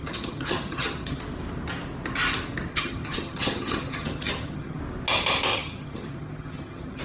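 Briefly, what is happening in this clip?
A spoon scraping and clinking in a bowl as green masala paste is stirred into minced meat for kofta, in short irregular strokes.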